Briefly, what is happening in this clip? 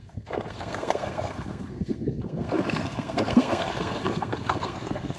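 Hooked fish splashing and thrashing at the water's surface as it is hauled in on a handline.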